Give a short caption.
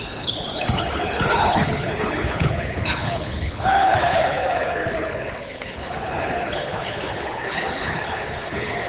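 Indoor basketball game: a ball being dribbled and bouncing on a hardwood gym floor, with players and coaches calling out indistinctly, echoing in a large hall.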